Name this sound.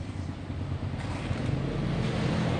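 engine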